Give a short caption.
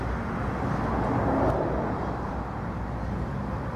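Freight train of boxcars and refrigerator cars rolling past close by: a steady low rumble of wheels on rail.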